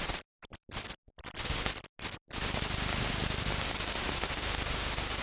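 Recording hiss with no other sound in it, cutting in and out in short blocks at first, then running steadily from about halfway through.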